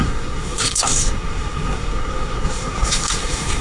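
Light knocks and clicks of a 3D-printed plastic hydrofoil wing piece being handled and lifted out of the printer: a sharp knock at the very start, a short cluster of clicks about a second in, and faint ticks near three seconds.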